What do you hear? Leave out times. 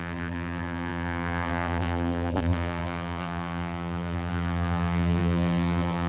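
Road traffic going by.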